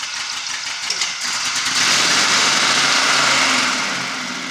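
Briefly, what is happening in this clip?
Hot rod roadster's engine revving.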